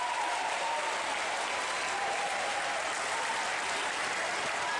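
Spectator crowd in an indoor sports hall applauding steadily, a dense even clatter of many hands clapping.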